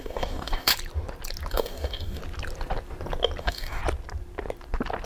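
A person eating fufu with slimy okra and ogbono soup by hand, close to the microphone: chewing and smacking, with many short, irregular clicks.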